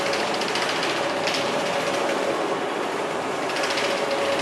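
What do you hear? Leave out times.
Towing-tank carriage running along its rails and towing a ship model through the water.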